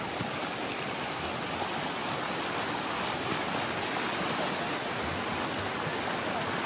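Fast river rapids rushing over rocks in a very swift current: a steady whitewater noise with no breaks.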